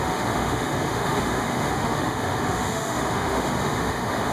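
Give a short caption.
Heavy diesel machinery running steadily, a constant low engine drone.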